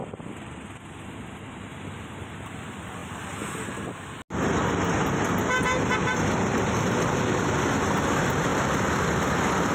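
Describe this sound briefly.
Riding in an open auto-rickshaw in city traffic: the rickshaw's small engine running, with road and wind noise and a few horns honking.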